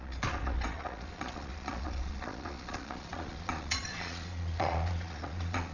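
Paratha sizzling in ghee on a hot iron tawa while a spatula presses and pushes it around the pan, with a few sharper scrapes of the spatula against the iron.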